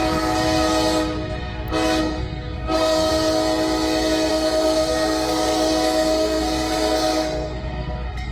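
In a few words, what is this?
train horn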